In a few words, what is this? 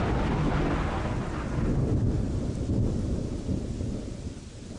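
thunderstorm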